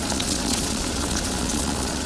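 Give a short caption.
Breaded perch fillets deep-frying in lard at about 350°F in a saucepan: a dense, steady crackling sizzle that picks up as a fillet is lowered into the fat.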